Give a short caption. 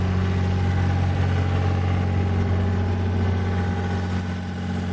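A Gehl SL4640 skid steer's 62 hp Deutz three-cylinder turbo diesel idling steadily.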